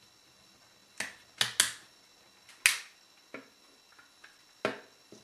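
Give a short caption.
Plastic snap-fit clips of a Garmin nüvi 250's case popping loose one after another as the two halves are pried apart with a plastic spudger: a series of sharp clicks.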